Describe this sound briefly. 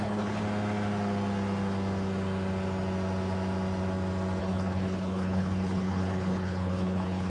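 Engine of a Caprice 21 ultralight aircraft running steadily in flight, heard from the cockpit.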